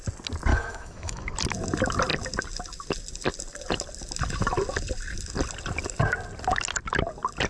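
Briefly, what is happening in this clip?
Seawater sloshing and gurgling around a camera moving at the surface and underwater, with several louder swashes and scattered sharp clicks.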